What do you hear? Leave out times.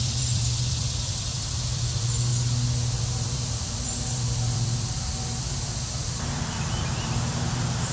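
Outdoor summer ambience: a steady high drone of insects with a few faint bird chirps, over a low rumble. The mix changes abruptly a couple of times.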